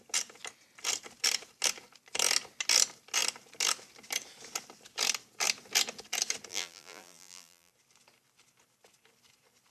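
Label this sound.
ratchet wrench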